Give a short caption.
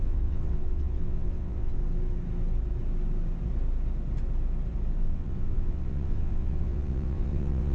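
Semi truck's diesel engine running at low revs as the truck rolls slowly: a steady low drone.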